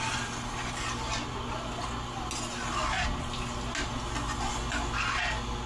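Metal ladle stirring coconut milk in a metal wok, clinking and scraping against the pan now and then, with a loud click about four seconds in. The milk is being stirred without stopping as it heats toward a boil, to keep it from scorching on the bottom.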